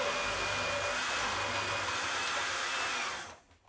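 Electric juicer motor running steadily with a high whine, then switching off about three and a half seconds in and falling away quickly.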